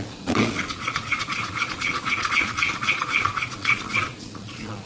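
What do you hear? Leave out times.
Glue and toothpaste being stirred quickly in a glass bowl.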